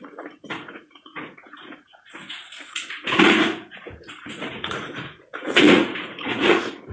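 Close-up wet mouth sounds of eating saucy food: sucking, slurping and chewing in irregular bursts, with the loudest slurps about three and five and a half seconds in.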